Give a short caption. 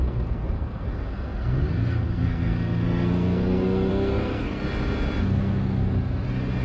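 Engine note of a 1969 Marcos 3 Litre coupe's Ford 3-litre V6, heard from inside the cabin while driving.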